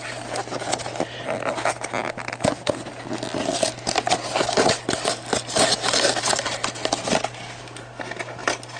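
A cardboard booster-pack box being handled and opened by hand: crinkling and tearing of card and packaging with many small clicks and rustles, busiest in the middle.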